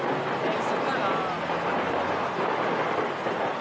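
Steady rushing outdoor noise with no distinct blasts, and a faint distant voice about a second in.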